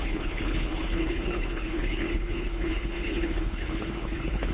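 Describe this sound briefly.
Helicopter in low flight, heard from a camera on its airframe: steady turbine and rotor noise over a heavy low rumble.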